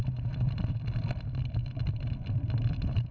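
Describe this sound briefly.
Mountain bike ridden fast down a dirt singletrack, heard from a handlebar-mounted camera: a loud, steady rumble of wind and tyre noise on the microphone with constant small knocks and rattles from the bike over the rough trail.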